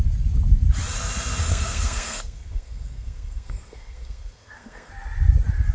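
Cordless drill run once for about a second and a half, driving a screw into a timber board, starting and stopping abruptly. Near the end, faint hen clucking over a low rumble.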